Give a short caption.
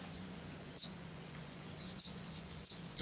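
Olive-backed sunbird singing.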